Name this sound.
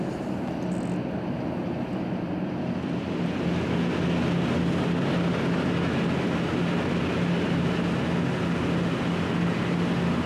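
engine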